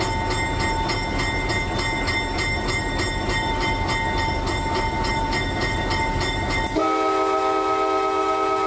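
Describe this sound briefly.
EMD GP-series diesel locomotive running as it rolls slowly.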